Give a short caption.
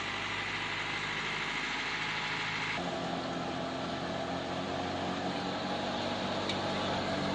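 Massey Ferguson 385 tractor's four-cylinder diesel engine running steadily under load, powering a wheat thresher.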